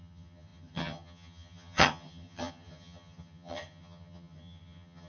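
Four sharp metallic knocks and clinks from handling the metal parts of a stainless-steel gas stove, the loudest about two seconds in.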